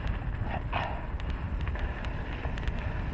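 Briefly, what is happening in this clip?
Mountain bike (a 2016 Trek EX 9 29er) riding a dirt trail: wind rumbling steadily on the camera microphone over tyre noise.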